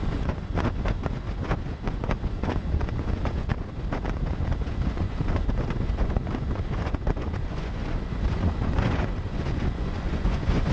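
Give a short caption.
Wind rushing over the microphone of a motorcycle at freeway speed, with frequent short buffets, over the running of the Honda CB500X's 471 cc parallel-twin engine and its tyres on the road.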